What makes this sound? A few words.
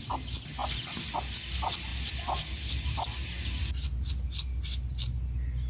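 chicken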